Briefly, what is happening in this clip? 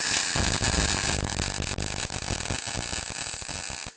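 MIG welding arc on thin sheet metal with 0.8 mm wire, crackling and buzzing in short stitch welds.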